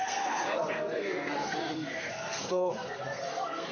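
Background chatter of many people talking at once, with no single voice standing out. A man says one short word about three seconds in.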